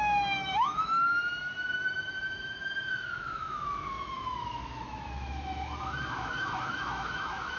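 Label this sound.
siren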